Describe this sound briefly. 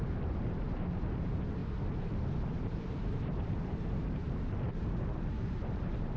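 Kenworth W900 semi truck at highway speed: a steady low engine drone with road and wind noise.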